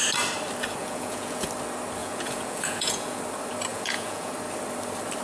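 Metal fork and knife clinking against a ceramic plate while eating: a quick cluster of clinks at the start, two more about three seconds in and one near four seconds.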